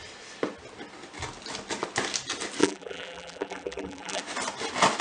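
Hands handling a cardboard shipping box: a string of light rubs, taps and scrapes on the cardboard, with a louder knock near the end.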